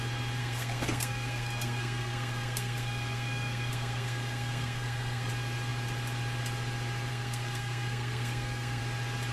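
A steady electrical hum with a faint higher whine over it, unchanging, and a few faint light ticks from handling small parts.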